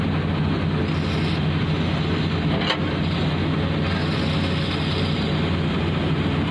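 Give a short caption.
Heavy diesel engines of a Komatsu 450 excavator and an Eicher tipper truck running with a steady low drone while the excavator loads the truck.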